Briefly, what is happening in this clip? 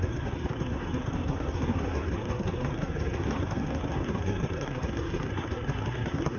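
Dirt bike engine running at low speed.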